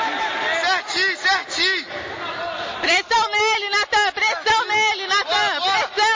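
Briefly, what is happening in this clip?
Men's voices shouting over one another, with crowd babble around them.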